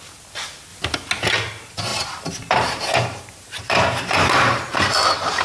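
A Bora circular-saw plate being handled and slid across a plywood bench and onto its aluminium guide track, with irregular knocks and scrapes that start about half a second in and grow busier toward the end.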